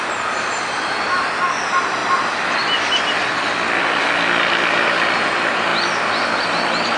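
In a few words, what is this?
ambient noise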